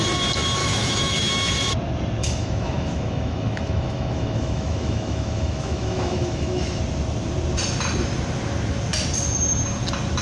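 Steady low hum of a workshop floor with a faint steady tone, and a few light clicks and clinks as electrical connectors and small parts are handled and fitted on an electric chain hoist.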